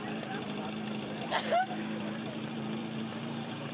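Portable fire pump's small engine idling steadily on its platform, a constant hum, with a voice calling out briefly about one and a half seconds in.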